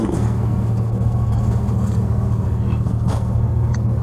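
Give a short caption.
A loud, steady low mechanical hum drones on at one pitch throughout. Over it come soft rustling and scraping as cardboard boxes and plastic wrap are shifted about in a metal dumpster.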